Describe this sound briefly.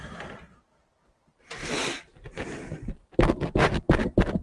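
A breathy exhale.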